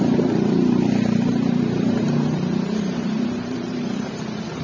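A motor scooter's engine running as it passes close by. Its pitch drops a little about two seconds in, then the sound eases off.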